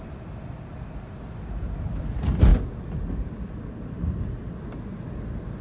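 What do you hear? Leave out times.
Steady road and engine rumble heard from inside a moving car's cabin.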